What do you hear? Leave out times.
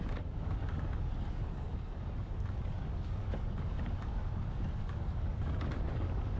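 Off-road vehicle driving along a gravel forest track: a steady low rumble of engine and tyres on dirt, with wind buffeting the microphone and scattered clicks and knocks from stones and rattling parts.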